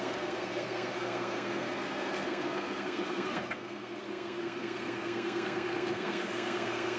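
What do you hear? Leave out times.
Large 12-speed geared-head engine lathe with a 7.5 kW motor, running with a steady mechanical hum and gear whir.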